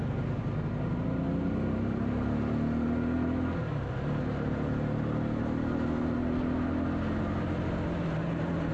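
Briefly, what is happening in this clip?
Home-built trike's 200 cc pushrod engine running under load while riding.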